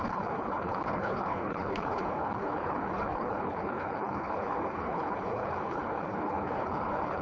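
Steady driving noise of a vehicle on a wet road heard from the dashcam: an engine drone under a constant hiss of tyres on wet asphalt, with a few faint ticks.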